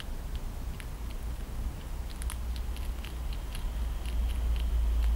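A European hedgehog chewing and crunching food from a dish: irregular small clicks and crunches, a few at a time, over a steady low hum.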